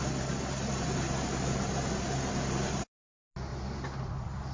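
Westland Wasp helicopter's Rolls-Royce Nimbus turboshaft running, heard inside the cockpit: a steady high whine over a steady low drone. It cuts off suddenly about three seconds in, and fainter background noise follows.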